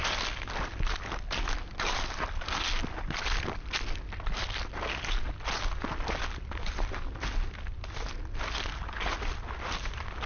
walk, Šturmovci, Slovenia - textures
walk through stiff and soft grasses